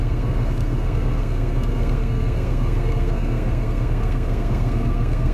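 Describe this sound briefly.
New Flyer D40-LF city bus's diesel engine heard from inside the passenger cabin, running at a steady low hum.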